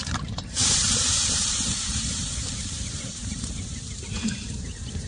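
A pan of fish cooking in water and masala hisses and sizzles loudly with steam, starting suddenly about half a second in and slowly dying down.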